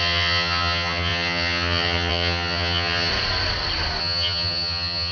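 Steady, high-pitched insect chirring, likely crickets, with a few held low tones fading out about three seconds in.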